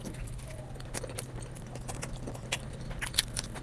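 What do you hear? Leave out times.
Close-miked eating sounds: a person chewing and biting food eaten by hand (curry, flatbread and raw onion), with many short crunches and wet mouth clicks scattered throughout. A steady low hum lies underneath.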